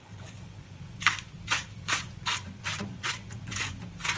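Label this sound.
salt grinder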